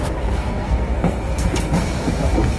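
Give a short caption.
Heard from inside a double-decker bus: the engine runs with a steady low rumble, and the body and fittings give a few short rattles and knocks.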